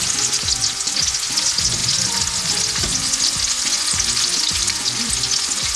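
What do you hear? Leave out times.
Sliced red onion frying in about half a cup of hot oil in a nonstick frying pan for a baghar (tempering), with a steady sizzling crackle. A spatula stirs it, giving short low knocks all through.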